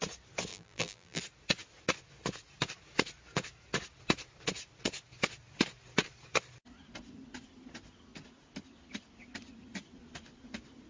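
A digging hoe chopping into dry, clumpy earth in a quick, even run of strikes, about three a second. After a cut about halfway through, the strikes carry on softer over a low steady hum.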